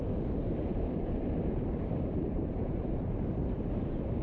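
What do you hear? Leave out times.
Wind noise from the airflow of a paraglider in flight buffeting an action camera's microphone: a loud, steady low rumble.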